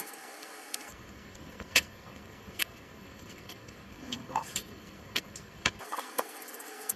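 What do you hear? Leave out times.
Scattered small metallic clicks and taps of a screwdriver working the screws on a graphics card's stock cooler.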